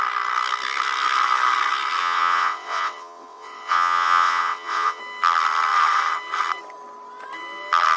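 Proxxon mini lathe facing the end of a steel rebar: a hissing cut that comes in four spells of one to three seconds, broken by short pauses, over a steady high whine.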